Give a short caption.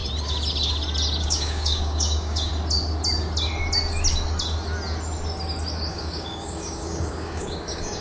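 Birds singing, a busy chorus of quick high chirps and trills.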